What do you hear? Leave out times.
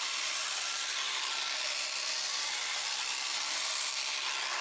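1920s JEP clockwork locomotive running round a plastic O gauge track, its wound-up clockwork motor whirring and its wheels rattling on the track.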